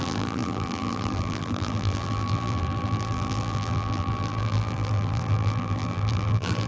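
Steady low rumble with a thin, constant high whine over it: a small motor running.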